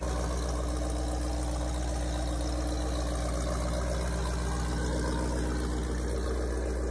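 Jeep Grand Cherokee Trackhawk's supercharged 6.2-litre V8 idling steadily, loud and deep through its quad exhaust tips.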